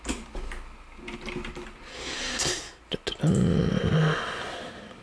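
Computer keyboard keystrokes and mouse clicks, scattered and soft. A brief louder low sound a little past halfway.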